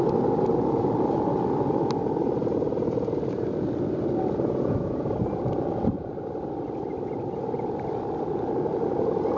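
Bow hummers (guangan) on a Balinese bebean plastic kite droning steadily in strong wind, with wind noise. The drone eases slightly about five and a half seconds in.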